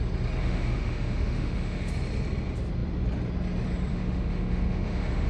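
Steady low rumble and hum with a faint even hiss from a train standing at the platform, with no break or change.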